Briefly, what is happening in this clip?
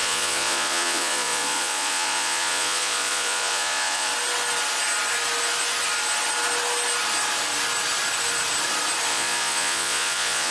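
Handheld electric sander running continuously on wooden floorboards: a steady motor whine over the hiss of abrasive on wood.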